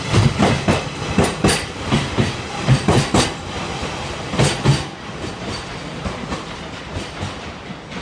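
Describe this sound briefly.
JR East 701 series and E721 series electric train pulling out. The wheels clatter over rail joints.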